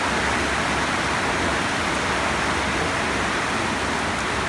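Heavy rain pouring down on a road and trees: a steady, even hiss of a hard downpour.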